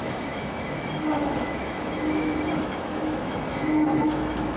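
Hong Kong double-decker electric tram rolling slowly past on a tight curve: a steady rumble of steel wheels on rail with a low hum that comes and goes.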